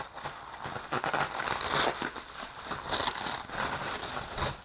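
Plastic bubble wrap being crumpled and pulled off a wooden rifle stock, a busy crinkling and crackling that stops near the end.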